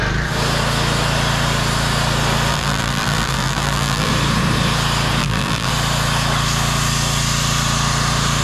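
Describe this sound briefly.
Briggs & Stratton engine of a Craftsman gas pressure washer running steadily, with the high-pressure spray hissing from the wand onto the metal service bed.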